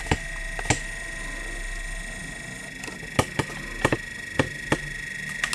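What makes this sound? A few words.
pulse motor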